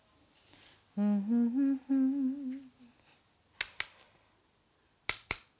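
A woman humming a short wavering tune for about two seconds, followed by two pairs of sharp taps.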